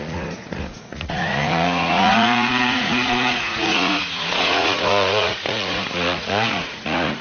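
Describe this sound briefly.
TRS trials motorcycle engine revving hard as the bike climbs a steep dirt hill. Its pitch rises and falls in quick surges.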